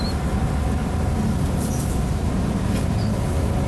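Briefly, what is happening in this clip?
A ground dove giving about five tiny, high, squeaky peeps at irregular intervals, a few with a little upward flick.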